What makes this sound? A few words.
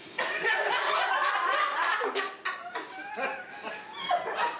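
laughter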